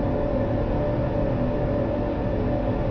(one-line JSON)
{"title": "DB area, Krefelder Wall, Köln - tubes, flow, drone", "date": "2017-05-10 20:35:00", "description": "somethings which flows in two iron tubes\n(Sony PCM D50, Primo EM172)", "latitude": "50.95", "longitude": "6.95", "altitude": "54", "timezone": "Europe/Berlin"}